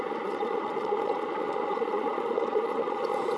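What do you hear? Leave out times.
Steady underwater hum of the plant's running intake pumps.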